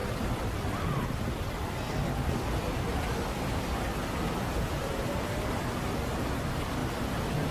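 A dense wash of many video soundtracks layered on top of one another, blurred into a steady, noise-like hiss, with faint voices and short gliding tones just showing through.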